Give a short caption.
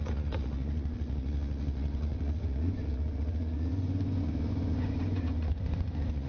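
Quad ATV's engine running under way, its pitch rising and falling a few times as the throttle changes.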